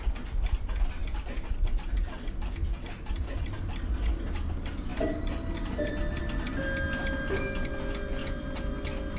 The antique clock repair shop in Carrick on Shannon is full of wonderful sounds. I wish I could have spent hours there.
Co. Leitrim, Ireland, 11 December